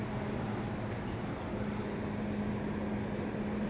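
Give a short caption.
Steady hum of the AIDAblu cruise ship's deck machinery and ventilation fans: a constant drone with an even hiss beneath it.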